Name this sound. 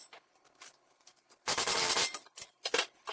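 air hammer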